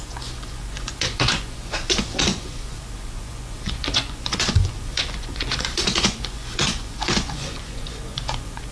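Typing on a computer keyboard: irregular keystrokes in short clusters with pauses between them, over a steady low hum.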